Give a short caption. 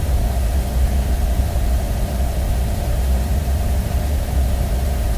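Steady drone of a single-engine propeller airplane's engine and propeller, heard inside the cabin as an even low hum that does not change.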